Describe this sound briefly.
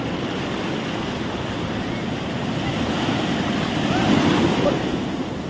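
Ocean surf washing onto a sandy beach in a steady wash.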